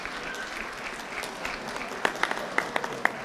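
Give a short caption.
Audience applauding.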